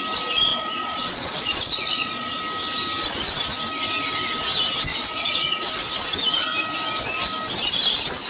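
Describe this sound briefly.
Many birds calling at once: a dense, high-pitched chorus of chirps and screeches.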